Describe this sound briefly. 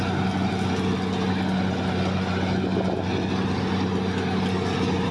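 Caterpillar D6R XL crawler bulldozer's diesel engine running steadily as the machine creeps forward, a constant low drone with a fainter higher whine that slowly wavers up and down.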